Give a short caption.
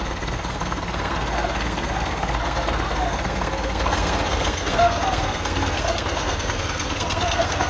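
Diesel engine of an ACE 14XW mobile crane running steadily under a hubbub of many voices.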